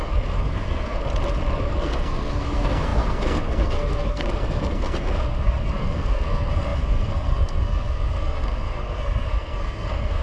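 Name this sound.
bicycle riding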